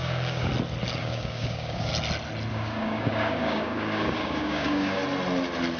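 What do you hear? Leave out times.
Britten-Norman Islander's twin propeller engines droning through a display pass.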